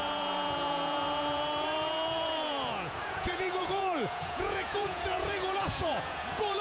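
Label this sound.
commentator shout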